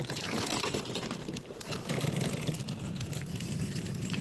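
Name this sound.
gravel crunching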